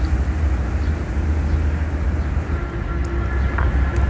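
A steady low rumble with hands squishing and picking through wet mud emptied from a fish trap; a faint steady hum joins about three seconds in.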